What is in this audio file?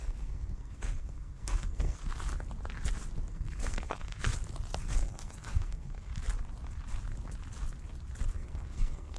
Footsteps sand and marble
Footsteps in ground exterior and marble in interior.
footsteps, walking, walk, crunch, steps, gravel, footstep, step, interior, pasos, foley, grava, arena, tierra, sand, feet, marmol, foot